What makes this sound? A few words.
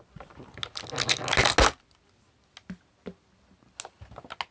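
plastic packaging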